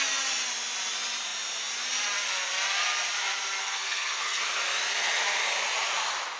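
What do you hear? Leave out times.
Electric motors and propellers of a small multirotor drone whining, the pitch rising and falling as the throttle changes.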